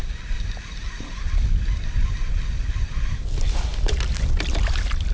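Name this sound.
wind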